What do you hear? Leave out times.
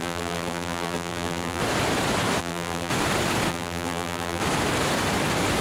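Steady rushing wind noise from fast airflow over a camera microphone mounted under the belly of a Cessna 205 rolling at runway speed.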